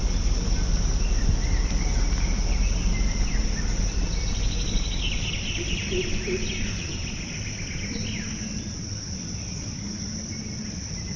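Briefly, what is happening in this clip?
A forest insect chorus: a steady high buzzing drone, with three louder rising insect calls that build and cut off sharply.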